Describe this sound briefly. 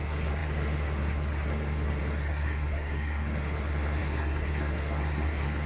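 Narrowboat engine running steadily, a low even drone, while the boat is under way.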